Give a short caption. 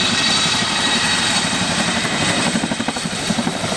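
Chinook tandem-rotor helicopter flying low past, its rotor blades making a rapid, continuous chop over a steady high whine.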